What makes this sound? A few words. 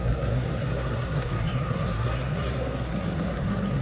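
car engine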